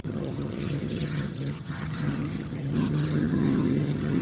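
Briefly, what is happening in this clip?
Two-stroke motocross bike engines revving up and dropping back again and again, more than one bike at a time.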